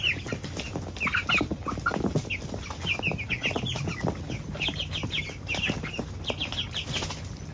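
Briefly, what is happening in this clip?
A flock of white broiler chickens calling continuously, a steady stream of short high chirps and clucks, with feet scratching in straw.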